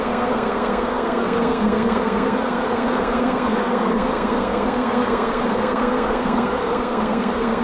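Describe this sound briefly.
Dense, steady buzzing hum of a mass of honeybees at the hive entrance, workers fanning their wings and bees taking off. The colony is worked up and preparing to swarm.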